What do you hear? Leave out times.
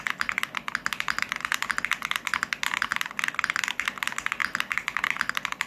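Fast, continuous typing on a dyz65 mechanical keyboard with lubed KTT Sweet Orange linear switches, in a foamless acrylic case with a top-mounted gravoply plate: a dense stream of key clacks.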